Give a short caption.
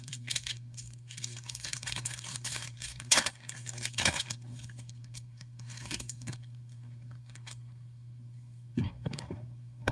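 Foil booster-pack wrapper of a Pokémon trading card pack being torn open and crinkled.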